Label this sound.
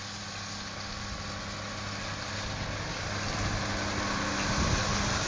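tractor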